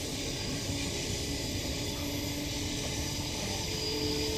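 Cabin running noise of a Queensland Rail NGR electric multiple unit (Bombardier-built) under way: a steady rumble of wheels on track. A faint whine sits under it, with a higher note coming in near the end.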